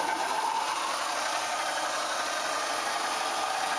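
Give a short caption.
1982 Phillips gun drilling machine running.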